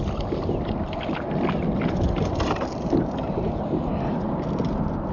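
Wind buffeting the microphone in a steady low rumble, with scattered light clicks and taps.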